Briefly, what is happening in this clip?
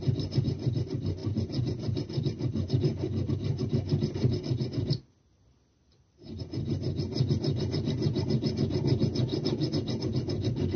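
Small flat hand file rasping back and forth across a tiny metal screw blank clamped in a brass screw holder.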